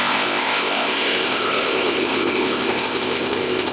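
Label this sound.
dirt bike engine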